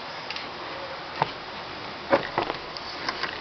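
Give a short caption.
Scattered light metallic clicks as small snap parts are handled and seated on a hand snap-setting press.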